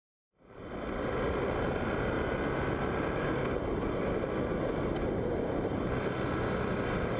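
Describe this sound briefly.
Enduro motorcycle running on a dirt road, heard from an onboard camera: a steady engine with heavy wind noise.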